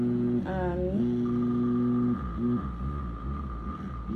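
Small app-controlled vibrator's motor buzzing in a programmed pattern: a steady hum, then short on-off pulses partway through, then steady again near the end.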